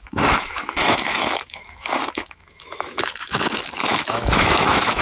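Irregular crunching footsteps on gravel and rocks, coming thicker and louder near the end.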